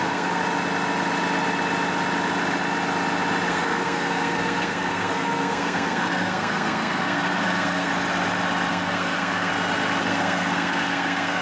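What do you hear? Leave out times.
Sterling Bullet bucket truck's Cummins inline-six diesel idling with the PTO engaged, driving the hydraulics while the Altec AT37-G boom is lowered.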